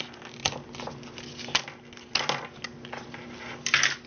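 Plastic packaging being handled as in-ear earbuds and their cord are pulled free of a moulded insert: scattered crinkling with a few sharp clicks.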